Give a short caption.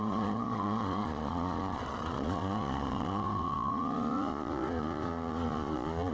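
Two-stroke dirt bike engine, a fuel-injected 2020 TM EN300 TPI, being ridden on a trail.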